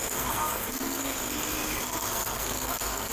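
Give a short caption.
Batter sizzling steadily in hot oil as it is ladled into the cups of a cast-iron kuzhi paniyaram pan, with a few faint clicks.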